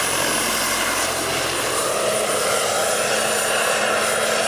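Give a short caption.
Giant RC scale model Alouette III helicopter flying with its turbine running, a high steady whine over the rotor and engine noise.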